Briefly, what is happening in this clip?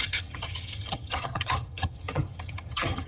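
Irregular, rapid clicks and snaps as a hand tool pries at an e-bike lithium battery pack, working the taped, shrink-wrapped cells loose from their backing plate.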